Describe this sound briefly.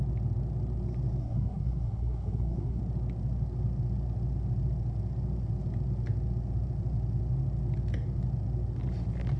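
A steady low rumble, with faint, scattered crisp clicks of a small tortoise biting and tearing romaine lettuce.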